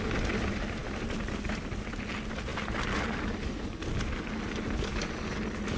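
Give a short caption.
Mountain bike riding fast down a dirt trail: wind buffeting the camera microphone as a steady low rumble, with tyre noise and frequent knocks and rattles from the bike over rough ground.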